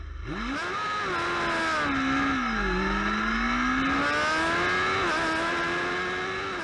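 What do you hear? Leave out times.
Racing engine revving.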